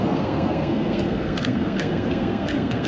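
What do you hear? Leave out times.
Steady rushing of a river.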